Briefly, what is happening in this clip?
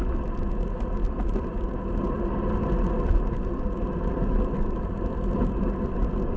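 Wind buffeting the microphone of a bicycle-mounted camera on a road bike at race speed: a steady low rumble with no distinct events.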